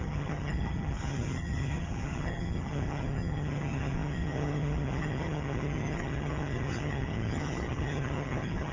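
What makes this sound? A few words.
train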